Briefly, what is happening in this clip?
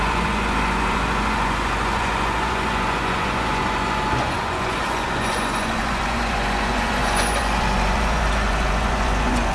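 1988 Caterpillar IT18B wheel loader's diesel engine running steadily as the loader drives and lifts its bucket. A higher whine rises and falls over the engine.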